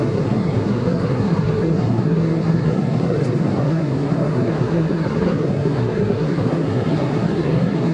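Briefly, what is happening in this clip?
Cabin noise inside an Airbus A320 climbing after takeoff: the steady drone of the jet engines and rushing airflow, with a steady low hum underneath.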